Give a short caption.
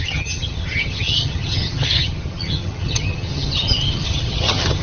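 A chorus of birds chirping busily outdoors, many short overlapping calls, over a steady low rumble.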